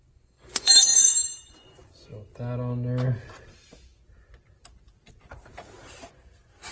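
A metal hand tool clanks sharply against steel with a brief high ringing, about a second in, during work on the cotter pin in a tie-rod end's castle nut. A few faint clicks follow.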